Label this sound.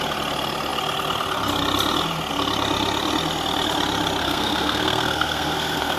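tractor engine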